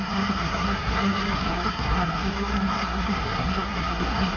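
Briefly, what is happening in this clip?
2006 Yamaha YZF-R1's inline-four engine with its Yoshimura titanium exhaust, ridden at a steady cruise, with wind rushing past the bike.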